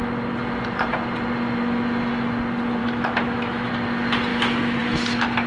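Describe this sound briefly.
Steady hum of a UV curing conveyor unit on a bottle screen-printing line, with scattered light clicks and knocks as glass bottles are handled on the belt.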